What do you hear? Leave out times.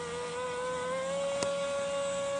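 Electric motor of a DEERC radio-controlled boat whining steadily as it runs across the water.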